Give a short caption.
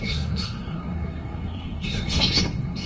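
Yellow-vented bulbul giving short, high chirps again and again, some in quick runs, with a couple of sharp clicks between them.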